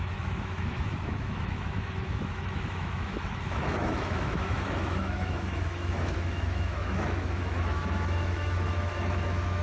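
Soilmec SR-75 rotary piling rig running: a steady low engine drone under constant machinery noise. About three and a half seconds in there is a louder burst of noise, and during the second half a whine of several steady high tones rises over the drone.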